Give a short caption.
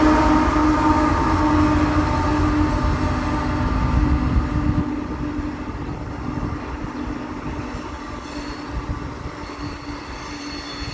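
CSX diesel freight locomotive passing close by with its engine drone and a low rail rumble.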